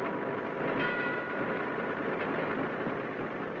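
Street traffic of early motor cars, a steady noisy rumble under the hiss of an old film soundtrack, with a short pitched tone sounding about a second in.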